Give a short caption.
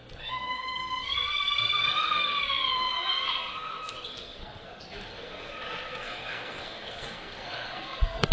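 Basketball game sound in a large gym hall: a steady murmur of crowd voices, a basketball bouncing and scattered short knocks.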